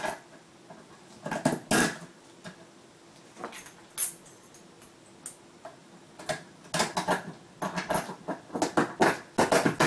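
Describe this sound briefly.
Small steel hardware (bolts, fender washers, Nylock nuts) clinking and tapping against an aluminum angle bar as it is fitted by hand. The clicks come scattered.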